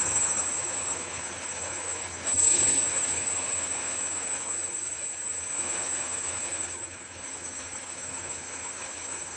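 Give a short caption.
CNC mill spindle with a small 80 mm lathe chuck mounted, spinning up to about 3500 RPM.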